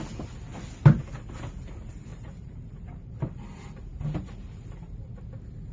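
Long braiding strands being handled and untangled, the cord rustling, with a few light knocks against the workbench and vise, the loudest about a second in.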